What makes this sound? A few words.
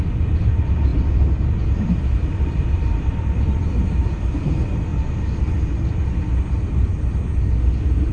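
train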